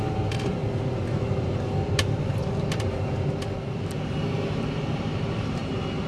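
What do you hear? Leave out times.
Fendt 720 Vario tractor's six-cylinder diesel engine running steadily under ploughing load, heard from inside the cab.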